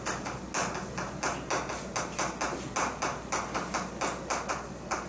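Chalk on a chalkboard as a line of characters is written: a quick, uneven run of sharp taps and short scrapes, several a second.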